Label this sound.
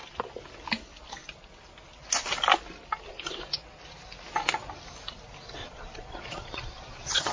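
vegetation rustling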